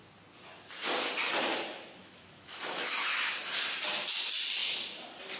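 Karate gi cloth snapping and rustling and bare feet moving on a padded mat during a Goju-ryu kata, in several short bursts with the sharpest about four seconds in.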